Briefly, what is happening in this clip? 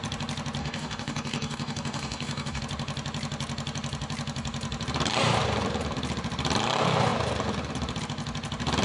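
2018 Honda Rebel 500's parallel-twin engine, breathing through a Radiant Cycles Shorty GP slip-on exhaust, idling steadily just after a cold start.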